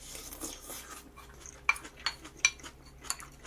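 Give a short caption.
Close-up eating sounds: chewing and a couple of slurps of hotpot broth from a spoon, with sharp clinks of spoon and chopsticks against bowls, over a steady low hum.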